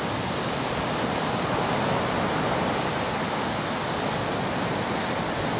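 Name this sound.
ocean surf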